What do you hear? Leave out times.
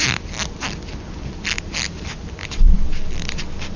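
Sporadic clicks, rustles and scrapes of a microphone kit and its packaging being handled.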